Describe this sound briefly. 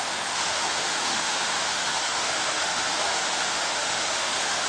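Water rushing steadily over rocks in a small stream or cascade, an even, unbroken hiss.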